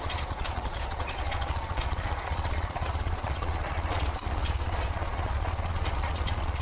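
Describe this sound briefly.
A 1931 Ford Model A's four-cylinder flathead engine runs steadily as the open rat rod drives over a rough dirt track, with scattered short clicks and knocks.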